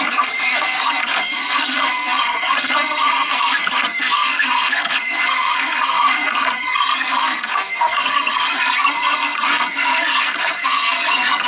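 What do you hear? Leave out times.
Siser Romeo vinyl cutter cutting white EasyWeed heat transfer vinyl: its motors whir steadily as the blade carriage travels, with frequent small clicks throughout.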